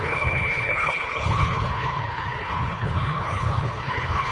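Echoing din of an indoor volleyball gym: chatter of players and spectators, with balls thudding on the floor. A short high squeak is heard near the start.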